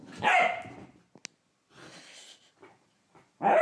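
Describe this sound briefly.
A whippet barking in play.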